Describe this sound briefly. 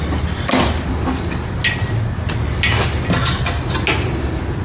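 Scattered metallic clicks and clinks as the parts of a motorcycle front shock absorber are handled and refitted around its new coil spring, over a low steady hum.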